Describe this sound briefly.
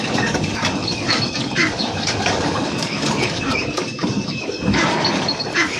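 Young racing pigeons at their loft, cooing.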